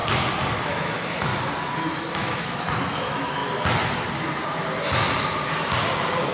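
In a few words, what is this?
basketball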